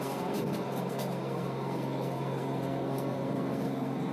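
Steady low drone of a ship's machinery, one constant hum with higher tones above it, over a hiss of wind and sea, with a few light clicks.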